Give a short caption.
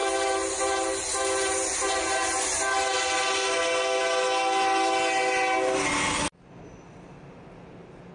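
Multi-tone train air horn sounding a string of about six short blasts.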